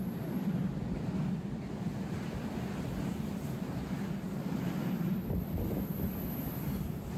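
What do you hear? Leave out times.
Heavy freight train hauled by an electric locomotive passing close below.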